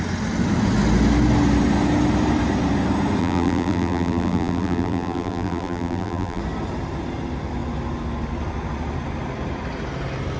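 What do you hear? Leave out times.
Semi trucks in a parade: diesel engines running and air horns tooting.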